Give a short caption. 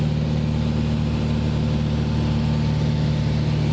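Cessna light aircraft's piston engine and propeller droning steadily in cruise, heard from inside the cabin.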